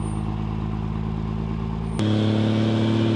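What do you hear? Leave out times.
Ram heavy-duty pickup's Cummins diesel engine idling with a steady low rumble.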